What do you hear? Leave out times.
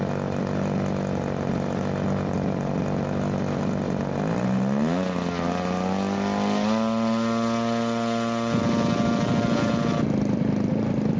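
Radio-control model airplane's small engine running with its propeller turning, its note shifting several times as the throttle is worked.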